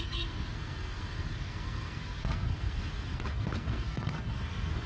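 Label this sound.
fireworks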